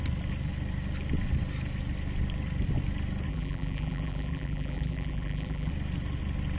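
A steady low motor rumble with a faint hum above it and a few light clicks.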